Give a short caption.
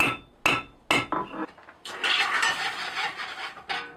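A hand hammer strikes hot mild steel on an anvil.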